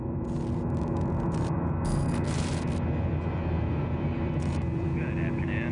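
Steady airliner cabin drone at cruise, a low engine hum with several held tones, swelling in at the start. Over it come short bursts of glitchy, static-like hiss: several about half a second in, a longer one around two to three seconds, and one more just before five seconds.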